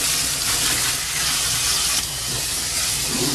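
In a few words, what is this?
water tap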